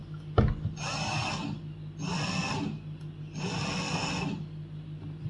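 Hart cordless drill run slowly in three short bursts of about a second each, driving a screw-extractor bit into a small stripped bolt, with a click shortly before the first burst.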